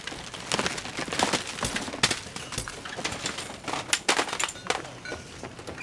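Packages clattering and rustling as they are swept off a store shelf into a plastic hand basket: a rapid run of knocks and crackles that thins out near the end.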